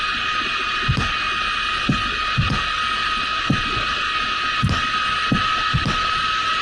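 Computer mouse clicking, about a dozen short clicks, several in quick press-and-release pairs, over a steady faint high whine and hiss.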